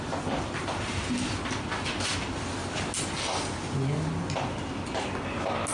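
Scattered light clicks and taps in a quiet classroom, with a brief low murmur of a voice about four seconds in. Just before the end comes a short scrape and tap of chalk on the chalkboard.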